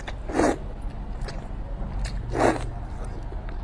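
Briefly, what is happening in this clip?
Close-up eating sounds of a person slurping noodles from a spicy soup and chewing. Four loud slurps stand out over softer wet chewing and mouth clicks.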